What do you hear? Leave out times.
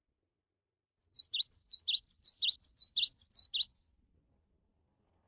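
Cinereous tit (gelatik batu) singing.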